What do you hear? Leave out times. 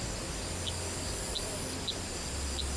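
Outdoor night ambience: a steady low rumble with about six short, high chirps scattered through it.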